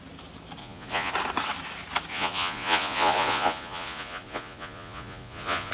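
Paper rustling as a page of a picture book is turned, with a few light clicks of the page and cover being handled; the rustle lasts a couple of seconds, starting about a second in.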